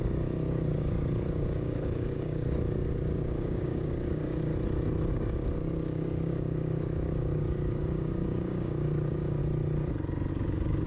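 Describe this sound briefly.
Motorcycle engine running steadily while the bike is ridden, its pitch holding fairly even, heard from the rider's seat with road and wind noise underneath.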